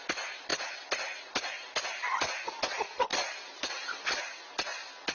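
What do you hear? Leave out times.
HTC smartphone used as a hammer, striking nails in a wooden board.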